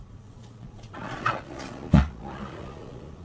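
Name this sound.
handling noise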